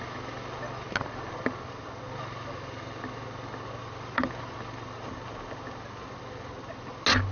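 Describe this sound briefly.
ATV engine running with a steady low hum as the machine rides a rough dirt trail, with four sharp knocks as it jolts over bumps.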